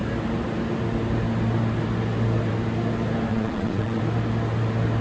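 Steady running noise inside an R160A-1 subway car: a low, even hum over a constant rush of noise, with no sudden changes.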